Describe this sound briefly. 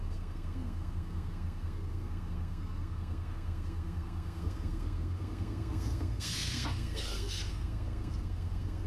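Volvo B9TL double-decker bus engine running steadily under way, heard from inside the bus.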